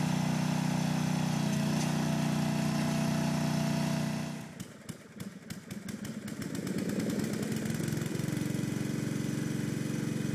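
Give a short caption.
Small gas engine driving the hydraulic pump of a homemade log splitter, running steadily.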